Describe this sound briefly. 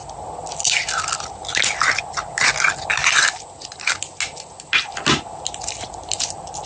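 Clear glitter slime being pulled and scooped out of a plastic tray by hand.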